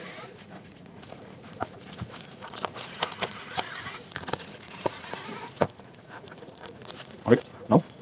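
Small screws being turned out of a JBL Soundfly Air's plastic housing with a precision screwdriver: scattered light clicks and faint scraping. Near the end come two louder knocks about half a second apart as the casing is handled.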